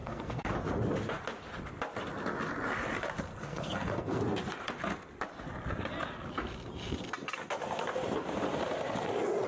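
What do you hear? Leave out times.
Skateboards rolling on concrete sidewalk, with repeated sharp tail pops and wheel landings as skaters ollie over a root-heaved slab.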